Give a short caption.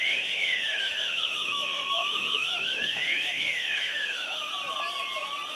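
Emergency vehicle sirens.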